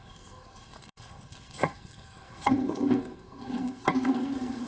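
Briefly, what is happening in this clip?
Knife blade tapping on a wooden chopping block as vegetables are sliced by hand.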